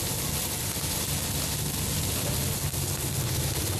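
Bean sprouts, prawns and chilli paste sizzling in a hot wok over a charcoal fire, over a steady low rumble, with a few faint ticks.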